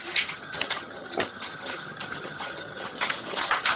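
Newspaper crinkling and crackling as it is pinched and pressed tight around the bottom of an aluminium drinks can. A few sharp crackles come in the first second, it goes quieter, then a quick cluster of crackles comes near the end.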